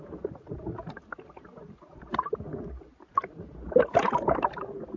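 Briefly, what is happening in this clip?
Sea water splashing and sloshing at the surface as a speared European sea bass is lifted out on the spear shaft, with the camera at the waterline.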